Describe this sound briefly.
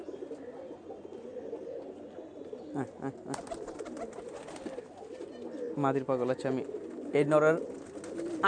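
Domestic pigeons cooing, a steady low murmur through the whole stretch.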